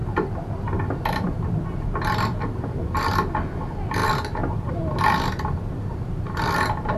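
Socket ratchet wrench clicking in about six short rasps, roughly one a second, as it tightens the nut on the mobility scooter's wheel axle.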